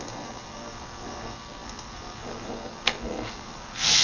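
A few computer mouse clicks, the sharpest about two and a half seconds in, then a short hiss near the end.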